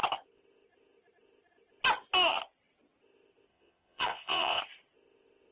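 Tokay gecko calling: a rapid rattling chuckle ends just after the start, then two loud two-note 'to-kek' calls about two seconds apart, each a short first note followed by a longer one that falls in pitch.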